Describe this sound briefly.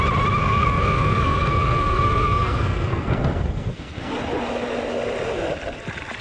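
Traxxas M41 RC boat's brushless electric motor whining over the rush of water along the hull.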